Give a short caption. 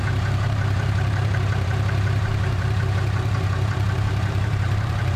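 Ram pickup truck's engine idling steadily as the truck creeps backwards at low speed, a deep, even hum.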